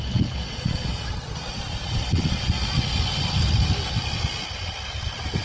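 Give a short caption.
Razor E100 electric scooter's motor running with a steady high whine as two children ride it, over irregular low thumps and rumble on the microphone.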